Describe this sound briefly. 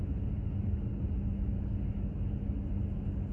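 Container ship under way: its engines and machinery give a steady low rumble with a constant hum.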